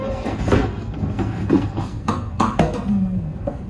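Plastic cat litter box pulled from its cardboard box and handled: several sharp knocks and taps of the hard plastic parts against each other and the cardboard, a few of them close together past the middle.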